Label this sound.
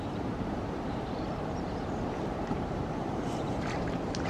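fish splash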